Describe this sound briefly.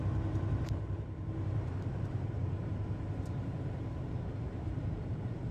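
Steady drone of a truck's engine and road noise heard inside the cab, with a low hum and a faint steady whine.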